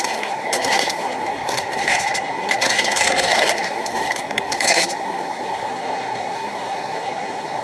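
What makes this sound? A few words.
shovel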